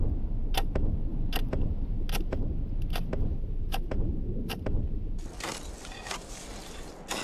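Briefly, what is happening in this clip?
Lake ice being chopped by hand to open a fishing hole.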